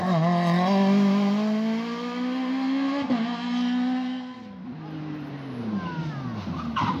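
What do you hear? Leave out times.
Rally cars at full throttle on a tarmac stage, the engine pitch climbing and dropping with each gear change.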